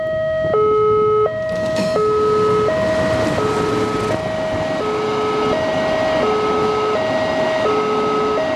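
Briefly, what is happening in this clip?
Level-crossing warning alarm sounding a repeating two-tone chime while a diesel locomotive and a string of tank wagons roll through the crossing, with steady wheel and rail noise.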